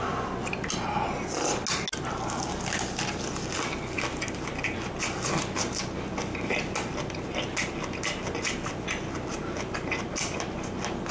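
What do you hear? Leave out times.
Close-miked eating sounds: chewing with many small, crisp clicking crunches.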